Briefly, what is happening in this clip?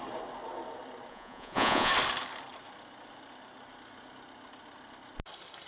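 Loud, steady car driving noise recorded by a dash camera.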